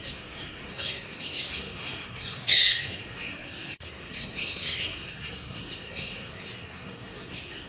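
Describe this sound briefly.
Parrots chirping and squawking: short, sharp, high calls at irregular intervals.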